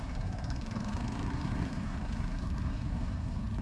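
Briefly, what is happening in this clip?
Suzuki 2.5 hp four-stroke single-cylinder outboard motor running steadily under way, its pitch rising and falling a little.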